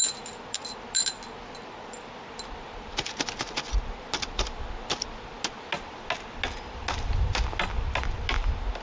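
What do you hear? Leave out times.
Hard objects clicking and tapping.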